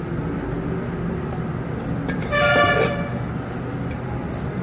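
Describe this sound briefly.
Cooked curry being scooped and scraped from a pot into a stainless steel bowl.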